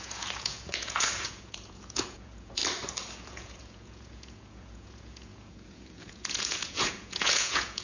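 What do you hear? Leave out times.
Clear slime packed with beads and glitter being squeezed and kneaded by hand, giving runs of sharp crackling pops with a couple of short pauses in between.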